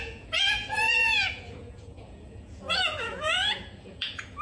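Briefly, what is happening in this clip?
A pet green parakeet vocalizing.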